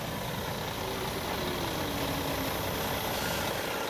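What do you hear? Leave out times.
Scania R410 tractor unit's 13-litre inline-six diesel idling steadily.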